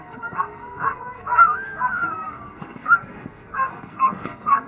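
Harnessed sled dogs barking and yelping in a rapid string of short calls, with a longer drawn-out whine about one and a half seconds in: the excited noise of a team held back at the start line, eager to run.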